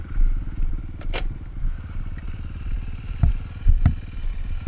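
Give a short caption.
Small dirt bike engine idling steadily, with a few sharp knocks and clatter scattered over it.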